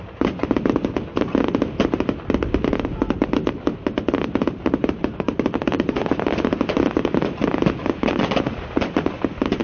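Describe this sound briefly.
Fireworks display with many shells and ground effects firing at once: a dense, unbroken run of bangs and crackles.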